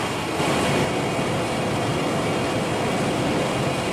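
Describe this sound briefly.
Steady din of food-processing factory machinery.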